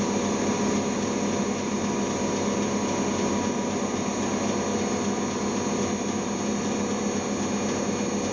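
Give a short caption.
Siemens serie IQ front-loading washing machine in its cotton final spin, the drum spinning at speed: a steady machine whine and hum with a constant hiss, holding even throughout.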